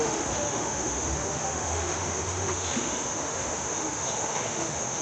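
Steady, high-pitched drone of a chorus of insects shrilling without a break.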